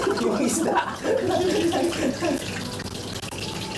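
Whole milkfish frying in hot canola oil in a wok, a steady sizzle.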